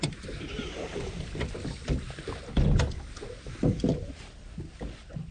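Small waves lapping and slapping against a boat's hull, with irregular low knocks, the loudest about three and four seconds in.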